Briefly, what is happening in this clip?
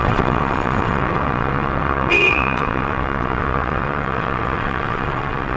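Steady engine and road noise from inside a moving vehicle in traffic.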